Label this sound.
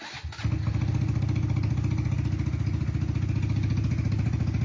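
motorcycle engine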